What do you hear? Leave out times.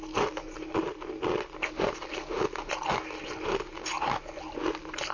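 Ice being bitten and crunched close to the microphone: small frozen rounds from a honeycomb ice mould cracking and grinding between the teeth in a dense run of sharp crunches. A steady low hum runs underneath.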